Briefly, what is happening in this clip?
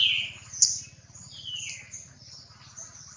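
Birds chirping and calling outdoors.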